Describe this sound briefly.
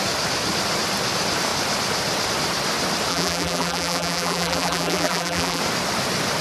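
Creek water rushing steadily over rocks in a shallow riffle, a continuous even hiss with no change.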